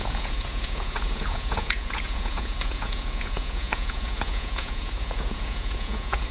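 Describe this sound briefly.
Meat sizzling steadily on a round grill plate over a portable gas stove, with scattered light clicks of chopsticks and bowl.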